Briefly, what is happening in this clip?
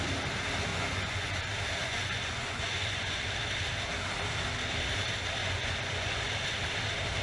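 Motorcycle cruising at steady highway speed: a constant roar of wind over the bike-mounted camera's microphone, with the engine's drone underneath.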